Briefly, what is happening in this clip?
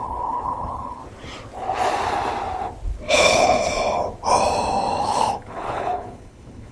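A person's breathing and mouth sounds.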